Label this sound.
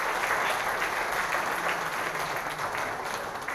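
applause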